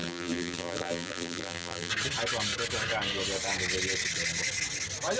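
Steady scrubbing by hand against the wall of a diesel engine's cylinder bore, a fast, rasping rub.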